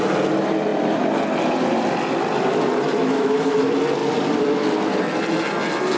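Several late model race cars' V8 engines running at racing speed as the field laps the track: a loud, steady drone of overlapping engine notes whose pitch rises and falls.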